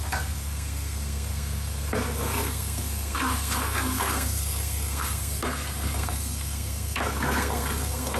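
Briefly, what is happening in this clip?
A spoon taps and scrapes chopped coriander leaves off a plate into an aluminium pot.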